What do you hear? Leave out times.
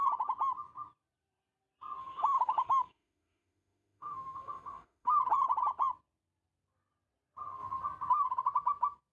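Zebra dove (perkutut) cooing.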